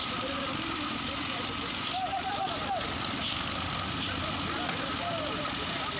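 A small engine running steadily under the site noise, with a thin steady whine over it; workers' voices call out briefly in the background, most clearly around one and a half to two and a half seconds in.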